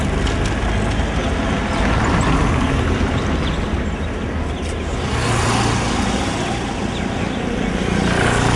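Street traffic: cars and motorbikes passing, the engine and tyre noise swelling and fading about three times over a steady background.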